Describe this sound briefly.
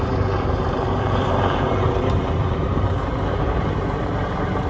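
Helicopter flying overhead.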